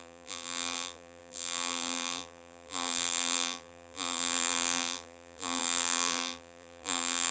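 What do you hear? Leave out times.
Turning tool cutting a small hazel-wood finial spinning on a Record Power lathe.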